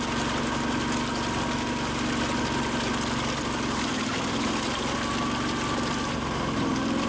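Argo amphibious vehicle's engine running steadily as the tracked machine works stuck in deep creek mud, the pitch rising a little near the end.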